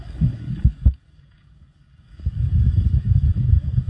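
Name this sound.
underwater water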